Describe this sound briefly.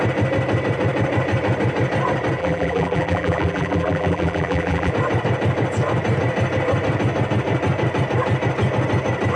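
Boat engine idling with a rapid, even beat and a steady high tone above it.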